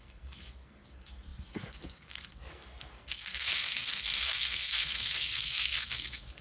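Crinkly plastic being handled: a dense crinkling that starts about halfway through and lasts about three seconds, with softer rustling before it.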